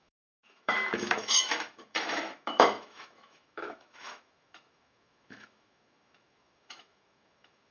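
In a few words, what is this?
chain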